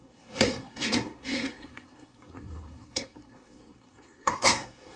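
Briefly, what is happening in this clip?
Metal pot lid and ladle clanking against a metal cooking pot.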